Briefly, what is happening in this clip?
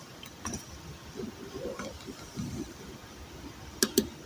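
Computer keyboard keys clicking as a word is typed: a few scattered key presses.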